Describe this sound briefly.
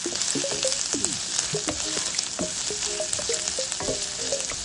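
Chopped garlic and ginger sizzling in sesame oil in a wok, with a steady hiss, while a wooden spatula stirs them, scraping and tapping against the pan with short squeaks.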